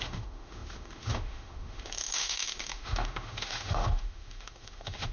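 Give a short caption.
Pearl slime being stretched, poked and folded by hand, giving sticky crackling and popping with no voice. Louder bursts of crackling come now and then.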